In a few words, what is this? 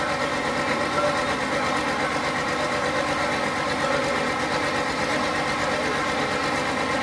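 tractor engine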